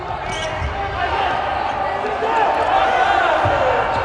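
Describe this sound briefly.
Indoor volleyball rally: the ball is struck hard at the net amid voices and crowd noise in a large hall.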